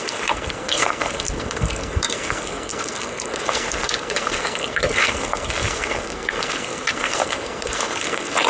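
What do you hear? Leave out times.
Hands rubbing and tossing raw pork belly chunks with coarse salt in a steel bowl: irregular wet squelches and slaps of meat against meat and metal.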